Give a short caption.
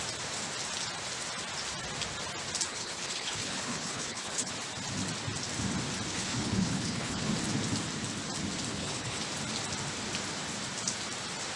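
Steady rain falling, a constant hiss.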